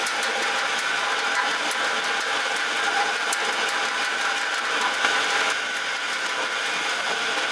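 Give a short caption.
Bakery dough kneading machine running steadily, its arm turning through flour and dough in a large steel bowl with an even mechanical drone. A few light knocks stand out briefly over it.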